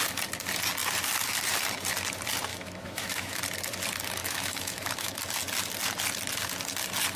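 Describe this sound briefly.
Clear plastic zip-lock bags crinkling and rustling continuously as they are handled, full of small crackles.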